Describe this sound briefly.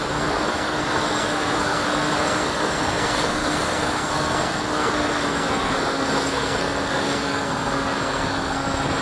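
Electric motor and pusher propeller of a Multiplex EasyStar 2 model glider in flight, a steady hum over rushing air from the onboard camera. The pitch steps slightly up and down a few times as the throttle changes.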